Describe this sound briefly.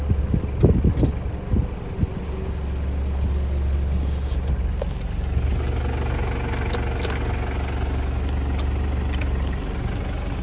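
Toyota Hilux Surf's 1KZ-TE 3.0-litre turbo-diesel engine idling steadily, heard from inside the cabin.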